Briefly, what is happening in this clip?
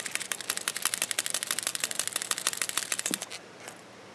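Uni Alpha Gel shaker mechanical pencil shaken hard.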